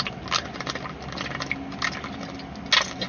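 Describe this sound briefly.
A person gulping water from a thin plastic water bottle in a quick string of swallows, with the plastic crackling as the bottle is squeezed empty.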